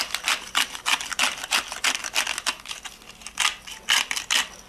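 Hand pepper grinder being twisted, grinding peppercorns in a quick run of gritty rasps, about four a second, that thins out and stops near the end.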